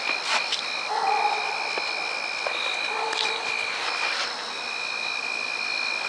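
Night insects, crickets trilling steadily in two high pitches with short breaks, faint, with a couple of sharp clicks, the louder one about halfway through.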